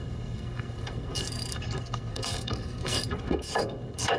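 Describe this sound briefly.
Hand tools against the underside of a truck.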